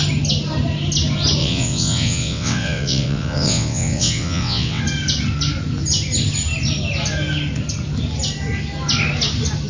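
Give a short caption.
Many small birds chirping, short quick calls overlapping throughout, over a steady low hum.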